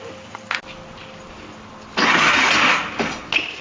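A BMX bike on pavement: a couple of sharp knocks and, about two seconds in, a loud rush of noise lasting under a second, over a faint steady hum.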